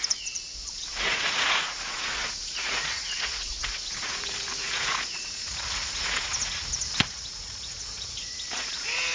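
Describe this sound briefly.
An iguana scratching and digging in loose soil, in irregular bursts of scraping.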